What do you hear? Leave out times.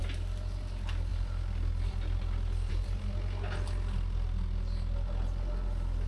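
Kobelco excavator's diesel engine running steadily under a deep drone, with a few sharp cracks and snaps scattered through, typical of brush and vegetation being torn up.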